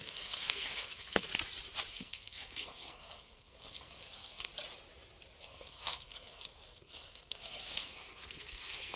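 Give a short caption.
Rustling and crinkling of a cloth and dry grass as a shot black francolin is handled, with scattered small crackles.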